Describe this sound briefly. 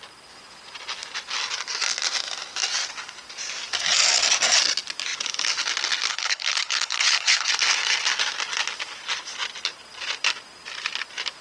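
Paper earring cards being handled close to the microphone.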